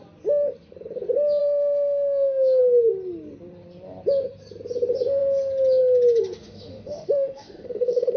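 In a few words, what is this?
dove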